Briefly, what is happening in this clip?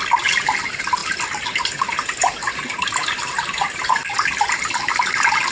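Steady trickling and splashing of water running through a tiered cement bird bath fountain, with many small drips.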